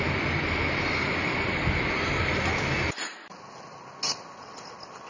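Gujiya deep-frying in hot oil: a dense, steady sizzle that cuts off suddenly about two and a half seconds in. After it only faint background noise remains, with a light click or two.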